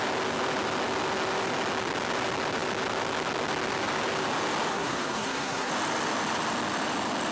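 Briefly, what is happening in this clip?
Perkins 4006 six-cylinder diesel generator engine running steadily and loudly, heard up close.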